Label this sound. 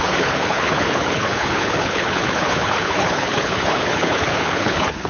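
stream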